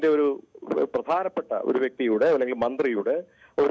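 Speech only: a man talking without pause, his voice thin and narrow as if heard over a phone line.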